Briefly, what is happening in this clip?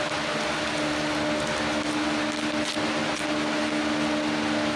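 A steady mechanical hum with a few constant low tones.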